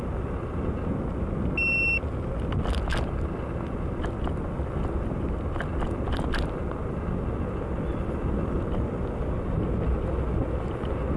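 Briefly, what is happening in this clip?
A steady low rumble of wind on the microphone and tyres rolling along a trail while riding.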